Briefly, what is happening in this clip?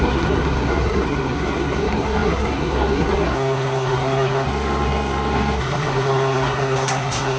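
Bobcat E20 mini excavator's diesel engine running steadily.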